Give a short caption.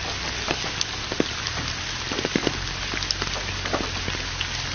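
Steady rain falling, with scattered irregular drops tapping close by.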